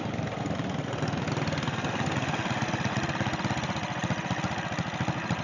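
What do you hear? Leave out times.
Predator 212 single-cylinder four-stroke engine on a homemade mini bike running under throttle as the bike rides.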